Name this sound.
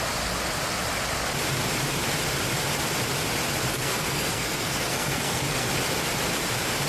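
stream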